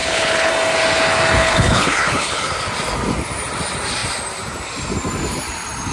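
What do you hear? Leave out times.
Helicopter with its turbine engine running on the ground: a steady whine over rotor and engine rumble.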